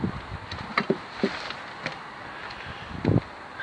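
A few faint clicks and light knocks of a hand screwdriver driving a screw into a plastic door-lock base, with a duller knock about three seconds in, over a soft steady hiss.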